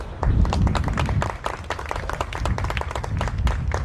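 A small group of people applauding, with dense, irregular hand claps starting about half a second in.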